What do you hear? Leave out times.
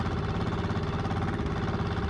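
Outrigger boat's engine running steadily under way.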